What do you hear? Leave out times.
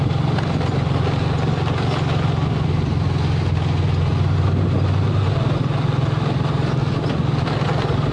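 Diesel engine of a Mitsubishi Fuso self-loader truck running steadily as it drives slowly along a dirt road loaded with an excavator.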